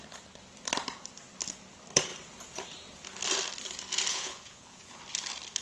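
Plastic food packaging crinkling and crackling as it is handled, with sharp clicks and snaps, the loudest about one and a half seconds in, and two longer bursts of crinkling a little past the middle.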